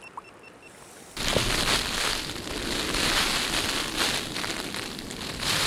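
Heavy rain hitting the fabric of an Exped Vela UL1 tent, heard from inside as a dense, even patter. It starts abruptly about a second in, after a quiet opening.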